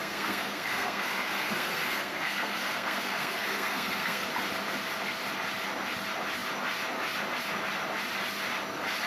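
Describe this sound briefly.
phs Airstream Vitesse hand dryer running steadily: a loud rush of air with a steady motor whine, as hands are held and moved in its airflow.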